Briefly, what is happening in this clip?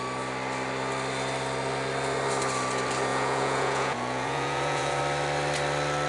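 Propane-powered LEHR leaf blower/vacuum, a small four-stroke engine, starting and revving up to a steady whining run.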